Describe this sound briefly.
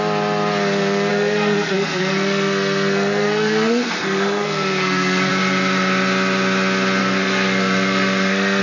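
Two-stroke snowmobile engine running at steady high revs, its pitch dipping and climbing back several times as the throttle is eased and reopened.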